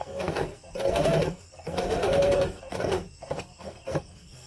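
Singer electric sewing machine stitching a concealed zipper into a skirt seam in three short runs, the first about a second and a half long. The needle ticks rapidly in each run as the motor speeds up and slows, and a few single clicks follow.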